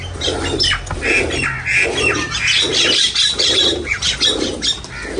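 A cow being milked by hand: streams of milk squirt into a steel pail already part full of milk, in an even rhythm of about two strokes a second.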